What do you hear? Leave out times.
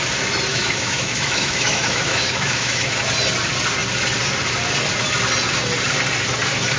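Water falling and splashing steadily down an artificial rock waterfall.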